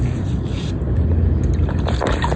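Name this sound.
wind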